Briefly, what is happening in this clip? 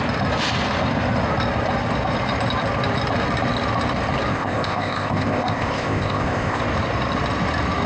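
Diesel earthmoving machinery running steadily, with a few sharp metallic clanks.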